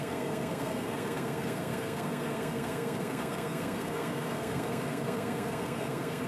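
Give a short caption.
Homemade propane venturi burner, a steel tube with a 0.8 mm welding-tip gas nozzle, burning with a loud, steady rushing noise.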